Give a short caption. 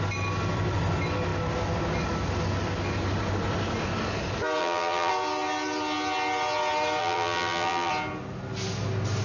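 Diesel freight train locomotives running past with a steady low rumble while the air horn blows.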